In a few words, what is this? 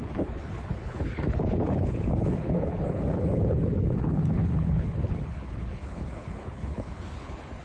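wind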